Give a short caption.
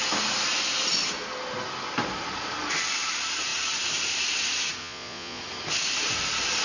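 Multi-station automatic tapping machine running its cycle.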